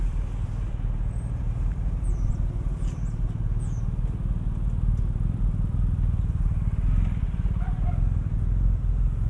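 A vehicle engine runs with a steady low rumble throughout. A few faint high chirps come about two and a half seconds in.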